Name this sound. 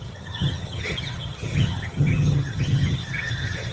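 bird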